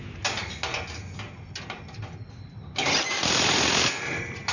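DeWalt cordless impact driver on a long extension running a radiator mounting bolt in a burst of rapid hammering that lasts about a second, preceded by a few metallic clinks and knocks, over a steady low hum.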